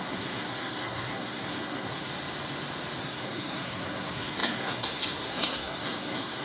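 Steady hiss and hum of textile dyeing machinery. About two-thirds of the way in comes a quick run of sharp metallic clinks and clanks with a short ring, as the lid fittings of a stainless steel dyeing machine are handled.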